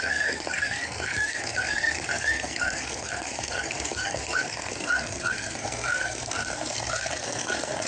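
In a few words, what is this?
bird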